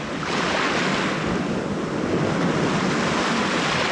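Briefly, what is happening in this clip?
Small waves breaking on a sandy beach.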